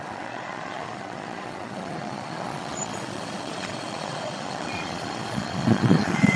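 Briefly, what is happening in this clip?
Steady road traffic noise from passing cars and trucks.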